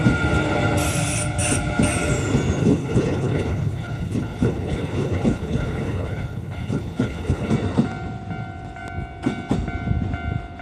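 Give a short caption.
Kintetsu 9820 series electric train passing close by, its wheels clacking rhythmically over the rail joints.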